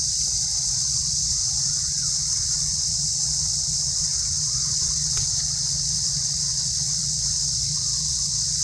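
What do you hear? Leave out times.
A steady, high-pitched insect chorus drones without a break.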